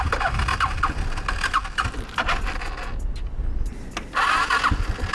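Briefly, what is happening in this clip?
A 1991 Suzuki DR650's electric starter cranking its 644cc single-cylinder engine in three bouts after a stall, the cold engine reluctant to catch. The rider puts it down to not using the choke.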